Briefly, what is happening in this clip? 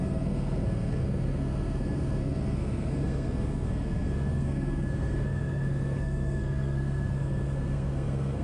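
Airbus H125 helicopter heard from inside the cockpit during its descent to a landing: a steady rotor and turbine drone with a thin, constant whine over it, unchanging throughout.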